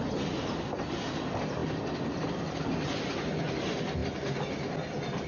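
Narrow-gauge Talyllyn Railway carriage running along the track, heard from on board: a steady rumble of wheels on rail with clacking over the rail joints.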